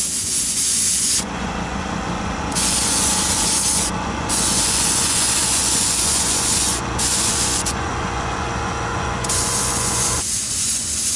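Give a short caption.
Siphon-feed airbrush spraying paint.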